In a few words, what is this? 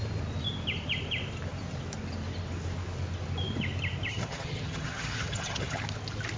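water pouring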